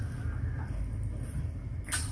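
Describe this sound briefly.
Close-miked eating sounds of someone chewing fried chicken in barbecue sauce with her mouth full.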